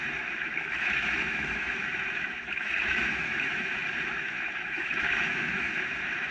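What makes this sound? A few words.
canoe paddling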